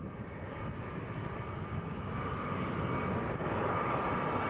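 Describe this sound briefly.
Airbus A321-200 jet airliner on final approach with its landing gear down.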